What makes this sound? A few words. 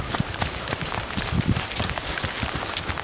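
footsteps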